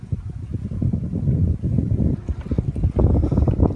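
Wind buffeting the microphone in rough, irregular gusts, louder from about a second in and strongest near the end.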